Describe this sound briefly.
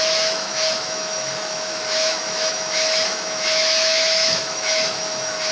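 Canister vacuum cleaner running with a steady motor whine while its hose nozzle is worked over a Vizsla's short coat.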